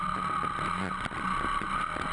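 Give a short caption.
Dirt bike engine running steadily under load on a rough trail, with many short knocks and rattles from the bumps.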